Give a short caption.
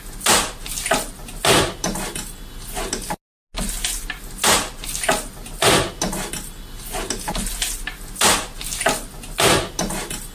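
Hands kneading minced chicken meat on a plate, pressing and beating it.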